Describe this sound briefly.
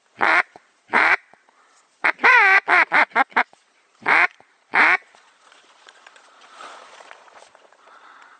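A series of loud duck quacks, mostly single.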